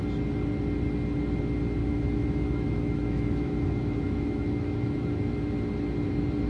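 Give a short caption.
Cabin noise of a Boeing 757 climbing out after takeoff: the jet engines' loud, steady roar heard from a seat beside the engine, with a steady droning hum.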